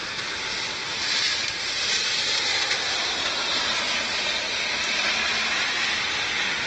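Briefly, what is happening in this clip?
Heavy thunderstorm rain pouring steadily.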